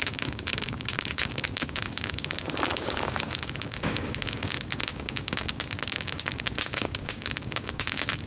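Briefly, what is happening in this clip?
Wood campfire crackling and popping, with dense, irregular sharp snaps throughout.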